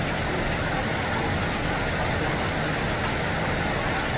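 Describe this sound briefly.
Steady rain falling on tree leaves, with a low steady hum underneath.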